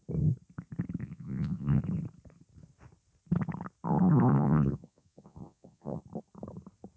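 Hungry human stomach growling and gurgling: a run of irregular gurgles, the longest and loudest lasting nearly a second about four seconds in, followed by a string of short gurgles.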